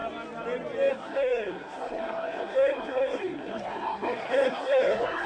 owinomarket, Kampala, Uganda - owino in
people selling used clothes from all over the world for 2000 ugandashilling, recorded with a zoom h2